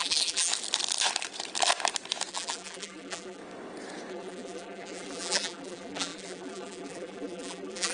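Foil wrapper of a Pokémon card booster pack crinkling and tearing as it is torn open, dense and loud for the first three seconds. After that come a few faint, short rustles.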